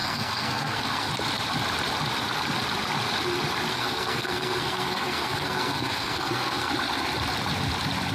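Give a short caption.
Steady rush of running water.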